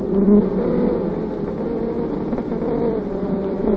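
A colony of honeybees buzzing together in the hive: a steady low hum whose pitch wavers slightly.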